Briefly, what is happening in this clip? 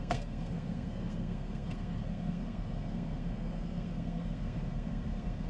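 Steady low rumble inside a Toyota Prius cabin as the car creeps forward at very low speed.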